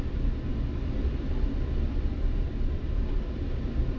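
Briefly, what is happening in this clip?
Steady rumble of a Metrolink commuter train coach running along the line, heard from inside the car.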